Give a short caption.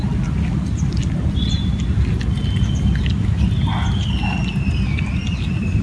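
A puppy eating boiled rice from a steel bowl: small wet chewing and smacking clicks over a steady low rumble. Thin, high whistle-like tones come and go.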